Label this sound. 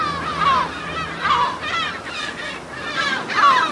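waterbirds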